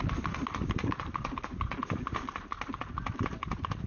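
Hooves of a gaited Rocky Mountain horse striking asphalt in a fast, even four-beat singlefoot (rack): rapid, evenly spaced clip-clop, growing fainter as the horse moves away.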